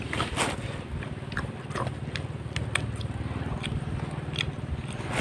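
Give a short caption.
People eating: faint chewing and lip smacks with scattered small clicks.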